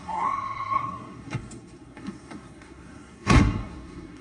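Car starter motor whining briefly, for under a second, on a test turn of the key. About three and a half seconds in comes a loud clunk.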